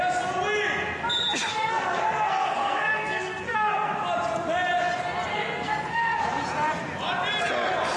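Coaches and spectators shouting at the wrestlers in a gym, with thuds from the wrestlers' footwork and hand-fighting on the mat and a sharp knock about one and a half seconds in.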